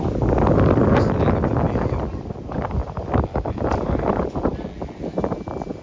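Wind buffeting the microphone as a gusty low rumble, loudest in the first two seconds and then fluctuating.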